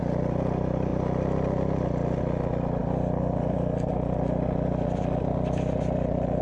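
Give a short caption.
Honda GE25 brushcutter's 25 cc four-stroke engine being pull-started.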